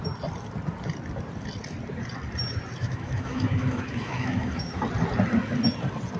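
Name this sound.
vehicle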